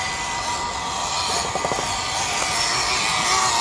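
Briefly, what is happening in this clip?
Traxxas TRX4M mini RC crawler driving through water and mud: the whine of its small electric motor and gearbox wavers up and down with the throttle over a low wet churning of tyres in muck.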